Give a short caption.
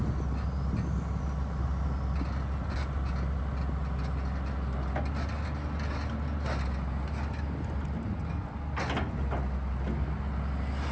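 Hitachi EX200LC-5 crawler excavator's diesel engine running steadily under hydraulic load as the boom, arm and bucket are worked, with a few short knocks from the machine.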